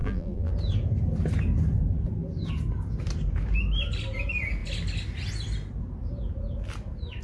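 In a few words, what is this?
bird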